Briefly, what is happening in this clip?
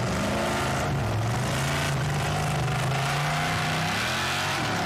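Formula Offroad hill-climb buggy's engine run hard at high revs under full load as it climbs a steep sand slope.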